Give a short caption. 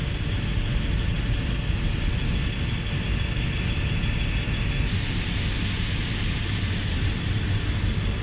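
Steady low machinery rumble and hum, with no blows or strikes.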